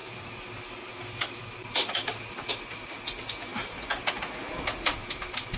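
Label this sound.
handling noise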